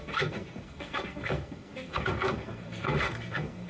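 Plastic clicks and knocks, about a dozen at an irregular pace, as ink cartridges are pushed and pressed into the inkjet printer's print carriage to check they are seated.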